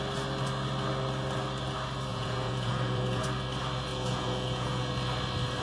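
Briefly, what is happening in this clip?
Baldwin 2-8-0 steam locomotive standing with steam up, giving a steady low hum with faint ticks over it.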